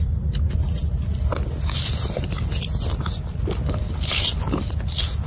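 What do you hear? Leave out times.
Steady high-pitched drone of insects in the forest, with a few scattered rustles in the leafy undergrowth.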